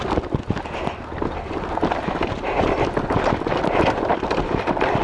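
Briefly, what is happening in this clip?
Mountain bike jolting over a rough grass-and-dirt trail, heard from a handlebar-mounted camera: a steady clatter of many quick knocks and rattles from the bike and mount over the bumps, under a constant rushing noise.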